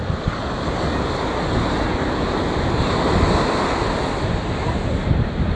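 Ocean surf breaking and washing up the beach, a steady rushing wash, with wind rumbling on the microphone.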